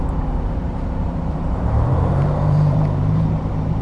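An engine running steadily with a low hum, its pitch stepping up about two seconds in and then holding.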